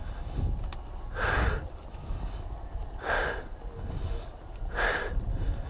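A cyclist breathing hard while pedalling, a loud breath about every two seconds, four in all, over a steady low rumble.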